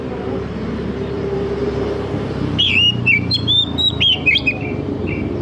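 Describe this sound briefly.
Oriental magpie-robin singing.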